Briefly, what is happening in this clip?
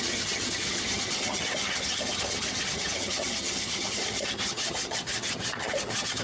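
Rust being scrubbed by hand off the rusted top of a metal electrical box.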